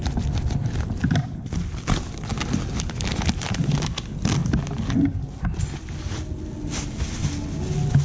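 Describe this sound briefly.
Plastic courier mailer bag being handled, cut open with scissors and unwrapped. A steady crinkling and rustling of plastic with many small crackles.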